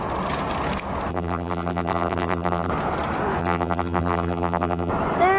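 Steady road and wind noise from a car travelling at highway speed. A voice begins just before the end.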